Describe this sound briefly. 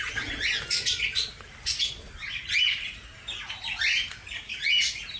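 A flock of budgerigars chirping, many short, quick calls overlapping and coming in bursts.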